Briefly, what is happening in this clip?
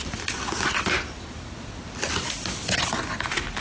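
Oracle cards being handled and drawn from the deck by hand: soft rustling of the card stock.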